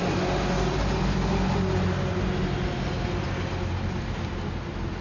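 Steady low drone of an idling motor vehicle engine, with a faint hiss of street noise over it.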